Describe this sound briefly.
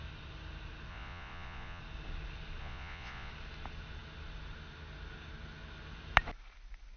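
Ferry engine running with a steady drone made of several even tones, heard from the open deck.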